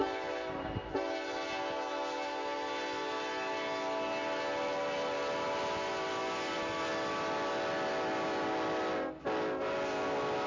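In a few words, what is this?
train horn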